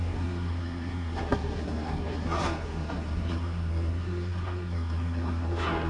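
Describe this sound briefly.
Caterpillar 308D CR mini excavator's diesel engine running steadily as it digs soil, with a few sharp knocks.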